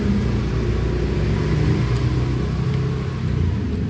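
A motor vehicle engine running with a steady low drone.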